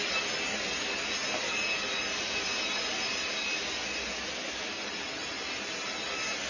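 Log band sawmill running, a loud steady whirring rush with no letup; a low hum comes in near the end.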